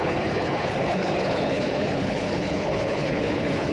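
Steady, even background noise with no distinct sound standing out.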